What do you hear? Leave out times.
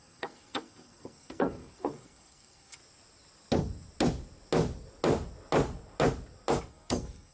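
Repeated blows of a hand tool striking building material.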